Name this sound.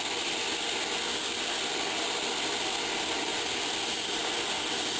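oil burner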